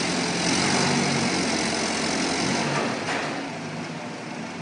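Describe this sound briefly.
A vehicle engine running steadily, growing louder and quieter, with its level jumping abruptly a few times.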